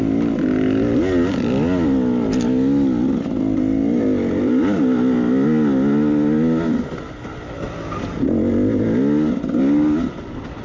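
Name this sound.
dirt bike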